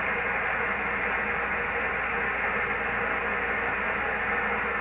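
Amateur radio transceiver's speaker putting out steady static hiss with no station on the frequency. The hiss is cut off sharply above about 3 kHz by the receiver's voice filter.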